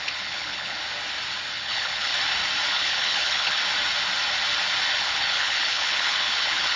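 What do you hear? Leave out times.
Steady hiss of a pressurised jet of vapour and mist blasting upward from a nozzle on an insulated pipe.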